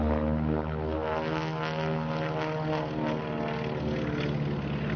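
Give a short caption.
Beech 18's two nine-cylinder Pratt & Whitney R-985 radial engines and propellers droning through an aerobatic routine. The pitch keeps shifting up and down as the plane manoeuvres.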